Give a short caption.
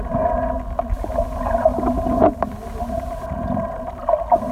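Muffled underwater sound picked up by a phone held under water: a steady hum with a few fixed tones over a low rumble.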